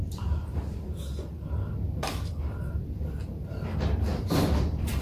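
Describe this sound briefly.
Metal chopsticks and spoons clicking and scraping irregularly against a stainless steel serving bowl and ceramic bowls, with eating sounds, over a steady low hum.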